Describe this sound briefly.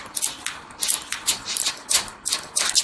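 Small silver magnet balls clicking as they snap onto one another, a quick irregular run of sharp little clicks.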